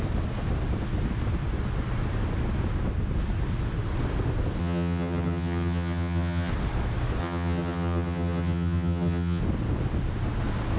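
Steady wind buffeting the microphone on the open deck of a moving ferry, over the rush of sea water.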